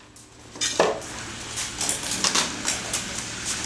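Toro Super Recycler push mower, rigged as a go-kart with a plywood board on its deck, being wheeled across a concrete floor, its loose parts and board rattling and clattering. A sharp knock about a second in starts the clatter.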